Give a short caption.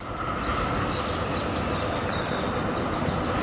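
Steady city street noise with a faint hum, and short bird chirps now and then.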